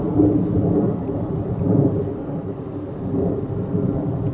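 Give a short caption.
Low, steady rumble of road and rail traffic.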